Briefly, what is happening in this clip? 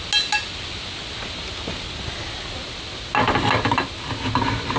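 Small metal cooking pot and mesh strainer clinking together as the water is strained off boiled fish.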